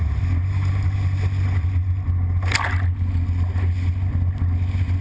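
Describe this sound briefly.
Sea-Doo GTX jet ski engine running steadily at cruising speed.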